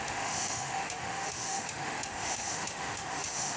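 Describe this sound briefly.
Hand hammer striking hot steel on a railroad-rail anvil during a forge-welding attempt on folded mild steel with a high-carbon steel shim: a few scattered blows.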